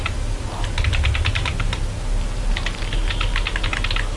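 Computer keyboard typing: three short runs of quick keystrokes with pauses between them, faint.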